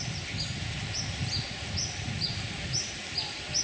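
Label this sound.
stream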